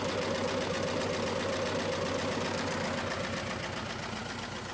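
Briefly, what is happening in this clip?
A T-25 tractor's two-cylinder air-cooled diesel engine running steadily with a fast, even chugging.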